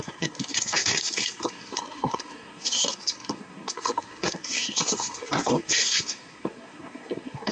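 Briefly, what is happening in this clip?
Clear cellophane wrap being torn and crumpled off a sealed baseball card box, in irregular crackling bursts with sharp clicks of the box being handled.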